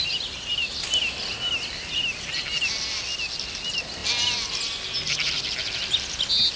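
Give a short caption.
A flock of sheep being driven across a field, many sheep bleating, often several calls overlapping.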